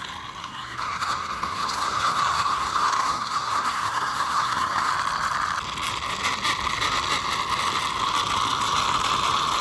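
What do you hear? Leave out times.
Plastic toy crane truck pushed by hand along a concrete wall.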